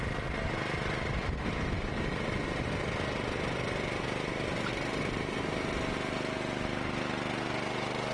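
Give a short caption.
Gravely Pro-QXT walk-behind tractor's gasoline engine running steadily under load as it drives a front brush-cutter deck across grass.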